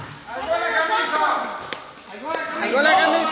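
Several people talking and calling out at once under a large covered hall's metal roof, with a single low thump just after the start.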